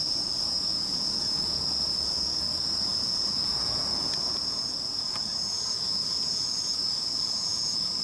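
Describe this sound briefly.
Night insects, crickets, trilling in a steady unbroken high drone.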